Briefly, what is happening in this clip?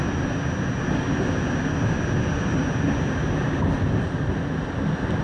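R46 subway car running along the track, heard from inside the car: a steady rumble of wheels on rail with a few sharp clacks over rail joints.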